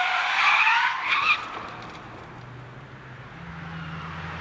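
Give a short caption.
Hatchback cars driven hard through corners on a race track, heard from trackside: engines revving up and down and tyres squealing as the cars slide.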